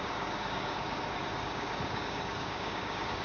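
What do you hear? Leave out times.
Fassi F140 truck-mounted knuckle-boom crane working its hydraulics as the boom is raised and unfolded, driven by the truck's running engine.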